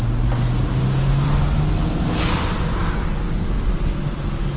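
BMW 335i's turbocharged straight-six pulling steadily, heard from inside the cabin over road noise. The engine note climbs slightly over the first couple of seconds, then holds.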